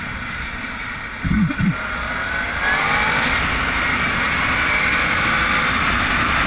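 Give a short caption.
Arctic Cat Big Bore 1000XT engine running under way.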